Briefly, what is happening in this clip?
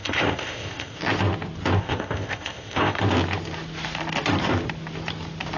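Hand rivet gun being squeezed again and again to set a 1/8-inch steel blind rivet through an aluminum pack-frame stay.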